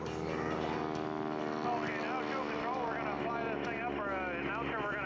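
A biplane's engine and propeller drone steadily, one even pitch with many overtones. A voice comes in over the drone about halfway through.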